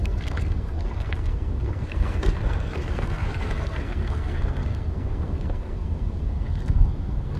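Kayak paddling through still flood water: small splashes and water trickling and dripping off the paddle blade, over a steady low rumble.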